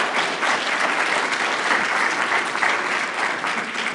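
Audience applauding: many hands clapping together, starting to fade near the end.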